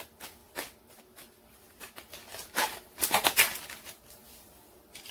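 A tarot deck being shuffled by hand: a run of quick card slaps and riffles, loudest in a burst about two and a half to three and a half seconds in.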